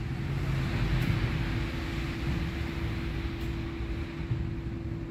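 Steady background noise with a constant low hum, a wash of hiss that swells about one and a half seconds in and slowly eases off.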